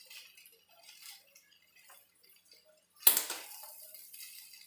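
Spatula stirring cooked rice pulao in a metal kadai: soft scrapes and taps, then one sharp clank of the spatula against the pan about three seconds in.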